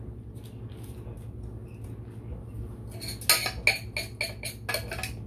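A metal knife scraping and clinking against the inside of a stainless steel saucepan to gather the last of the melted chocolate. It makes a quick run of sharp scrapes with a metallic ring, starting about halfway through, then a single knock near the end as the pan is set down.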